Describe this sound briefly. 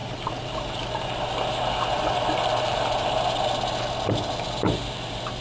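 Worcestershire sauce pouring from a bottle into roux in a stainless saucepan, a faint steady trickle.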